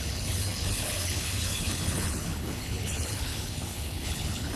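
Union Pacific double-stack intermodal train's well cars rolling past: a steady low rumble of steel wheels on rail, with a very high-pitched wheel squeal that rises and fades twice.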